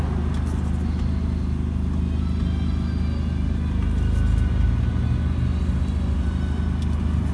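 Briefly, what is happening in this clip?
A steady low mechanical hum runs throughout.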